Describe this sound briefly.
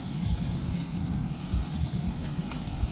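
A steady chorus of insects shrilling in two high, unbroken bands, over a fluctuating low rumble of wind on the microphone.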